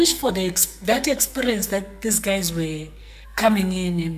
Amakhosi Cultural Centre, Makokoba, Bulawayo, Zimbabwe - this side and that side…
… Thembi continues pinpointing how she wants to re-stage and bring to life the inter-cultural clashes and fusions which the production portraits….
Thembi Ngwabi was trained as an actress at Amakhosi and performed as bass guitarist with the all-women band “Amakhosigasi”, she’s training young people as the leader of the Amakhosi Performing Arts Academy APAA.
The complete interview with Thembi Ngwabi is archived at: